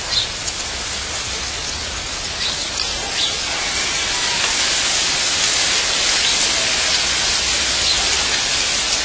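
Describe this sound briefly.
Steady outdoor ambience: an even hiss with a few short, high bird chirps.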